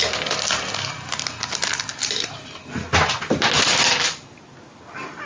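A cat crunching dry kibble and nosing it around in a wooden dish: a dense run of crisp crunches and small clicks that stops about four seconds in.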